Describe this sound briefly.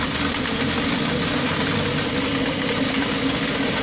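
Heavy rain shower, with dense drops ticking on roof and sill surfaces over a steady rush of rain.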